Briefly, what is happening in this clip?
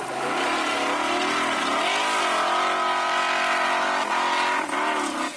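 Formula Offroad buggy's engine revving hard, its pitch swinging up and down as the throttle is worked.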